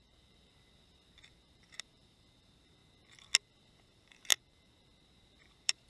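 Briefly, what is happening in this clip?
Underwater sound from a camera rig on the seabed.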